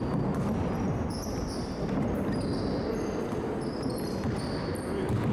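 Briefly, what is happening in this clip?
Basketball being dribbled and sneakers squeaking on a gym's wooden court, echoing in the hall.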